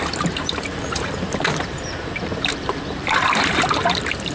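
Water splashing in a plastic tub as a shad is handled in it: a splash at the start, another a little before halfway, and a longer run of splashing near the end.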